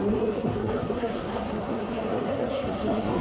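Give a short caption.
Singapore MRT train running, heard inside the carriage.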